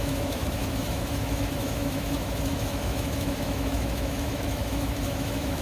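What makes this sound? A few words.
pump sprayer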